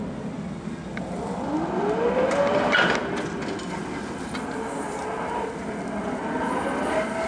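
Hyster N40FR electric reach truck's drive motor whining, rising in pitch twice as the truck accelerates, over a steady running noise. A sharp click comes at the top of the first rise.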